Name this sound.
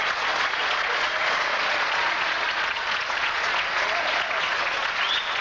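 crowd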